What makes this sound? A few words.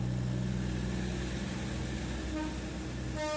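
diesel train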